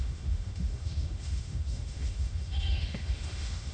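A short, high-pitched animal call about three seconds in, over a steady low rumble.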